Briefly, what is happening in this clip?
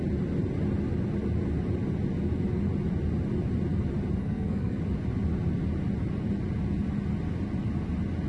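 Steady in-flight cabin noise of a Boeing 787 heard from a window seat by the wing: a constant low rumble of engine and airflow that does not change.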